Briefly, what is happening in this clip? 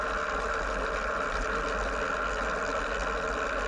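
Steady rushing wind and tyre road noise on a camera mounted on a moving road bicycle, with a deep rumble underneath.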